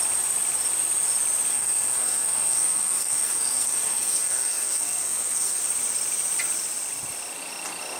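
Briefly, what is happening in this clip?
Insects trilling steadily in a high, unbroken band.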